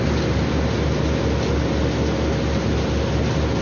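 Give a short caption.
Asphalt batching plant machinery running: a loud, steady industrial drone with a fast low throb and a steady mid-pitched hum.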